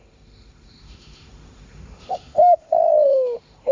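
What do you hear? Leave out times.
Spotted dove cooing.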